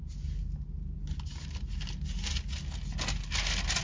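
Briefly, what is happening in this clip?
Paper pages being leafed through while a Bible passage is looked up: a few short rustles and crinkles.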